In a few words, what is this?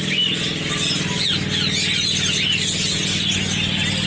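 parakeets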